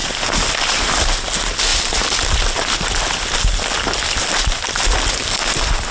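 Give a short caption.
Several people walking through dry grass: irregular crunching footsteps and rustling stalks, with wind rumbling on the microphone.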